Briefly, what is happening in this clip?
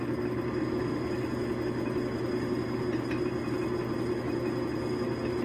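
Metal lathe running steadily with a large pulley turning in its chuck while a Sandvik boring bar is hand-fed into the pulley's bore, an even, constant mechanical hum.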